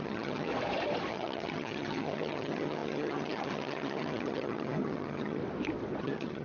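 Water trickling and gurgling among the jetty rocks at the waterline, with a few sharp clicks near the end.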